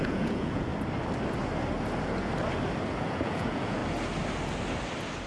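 Steady rushing noise of wind and water, with wind buffeting the microphone.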